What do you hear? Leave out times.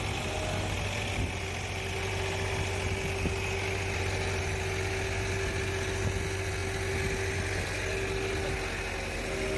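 Diesel engine of a Volvo FM crane truck running steadily at idle while it powers the truck-mounted knuckle-boom crane lifting a septic tank.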